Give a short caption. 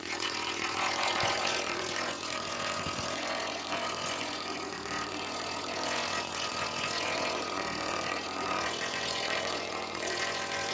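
Pneumatic needle scaler hammering rust and scale off the steel frame of a trailer tandem, a dense, rapid rattle.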